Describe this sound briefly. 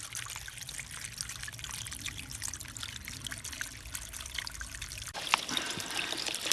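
A small spring trickling out of a rock-lined outlet, a thin steady run of water.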